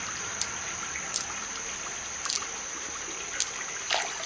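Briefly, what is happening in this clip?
Shallow stream water trickling and splashing as hands rinse pearls and an opened freshwater mussel shell, with scattered light clicks of pearls and shell being handled.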